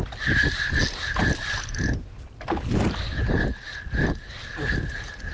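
Wind buffeting the microphone and water slapping against a small boat, in irregular low thumps. A steady high whine pulses through most of it and drops out for about a second near the middle.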